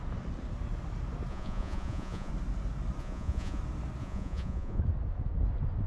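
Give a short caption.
Steady low rumble of a vehicle with wind noise on the microphone, a few faint clicks over it.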